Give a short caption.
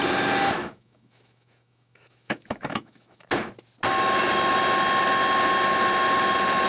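Precision Matthews PM-1440GT metal lathe running, a steady mechanical hum with steady whine tones.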